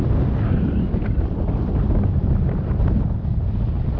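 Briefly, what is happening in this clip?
Wind buffeting the microphone of a camera on an open chairlift, a steady low rumble.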